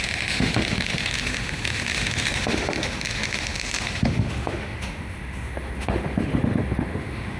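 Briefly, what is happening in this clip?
Consumer fireworks going off.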